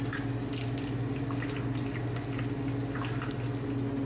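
Pork belly frying in hot peanut oil: a steady sizzle full of small scattered crackles and pops, over a steady low hum.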